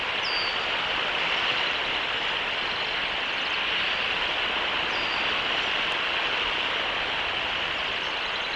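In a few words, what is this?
outdoor ambience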